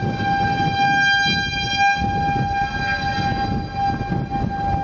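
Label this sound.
tornado siren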